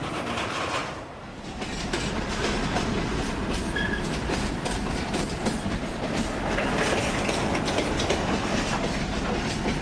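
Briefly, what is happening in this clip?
Freight train rolling past close by, its wagons' wheels clacking over the rail joints in a steady clickety-clack.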